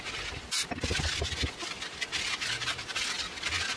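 Paper towel wiping and handling around a reciprocating saw's blade-holder area: a handful of light knocks in the first two seconds, a brief hiss a little under a second in, then faint rubbing.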